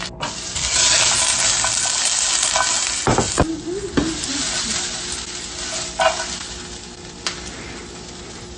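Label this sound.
frying pan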